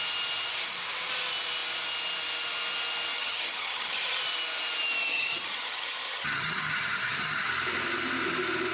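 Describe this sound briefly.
Drill press spot-drilling and drilling holes in a metal disc: a steady high hiss of the spindle and cut, with short high squeals from the bit several times.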